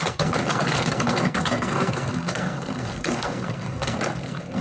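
Beyblade Burst spinning tops whirring and rattling in a plastic stadium dish, with sharp clacks every second or so as they knock together. The whir fades slowly as the tops lose speed.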